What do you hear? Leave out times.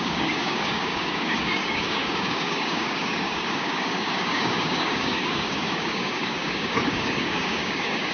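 Sea surf breaking and washing over rocks at the shoreline: a steady, even rush of waves.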